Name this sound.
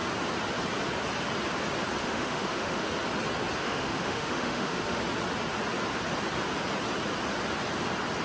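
rain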